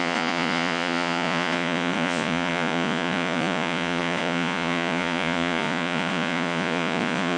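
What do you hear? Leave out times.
Untuned CRT televisions' static: a steady, loud hiss.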